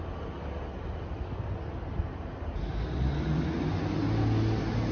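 Diesel trains running at a station platform: a steady low rumble, then, changing abruptly about three seconds in, a louder engine hum with several steady tones.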